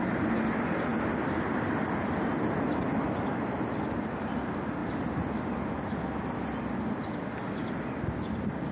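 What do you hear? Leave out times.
Road traffic.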